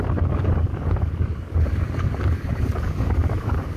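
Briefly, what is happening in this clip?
Wind rushing and buffeting over the microphone of a phone carried on a moving motorbike, with the bike's engine and road noise underneath.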